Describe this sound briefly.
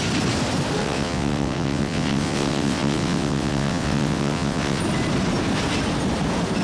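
Freight train cars rolling past at a steady level, their wheels clicking over the rail joints.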